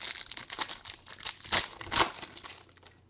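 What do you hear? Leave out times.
Crinkling and rustling of a foil trading-card pack wrapper being handled.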